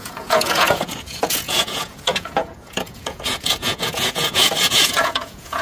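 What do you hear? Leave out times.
Hand pruning saw cutting through bamboo stalks in quick back-and-forth rasping strokes.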